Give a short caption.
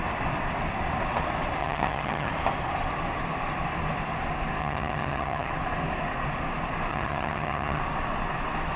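Several battery-powered Trackmaster toy train engines running together: a steady whirring of their small motors and gears, with occasional light clicks.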